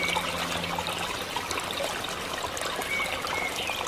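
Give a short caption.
Water trickling steadily, with no break or change.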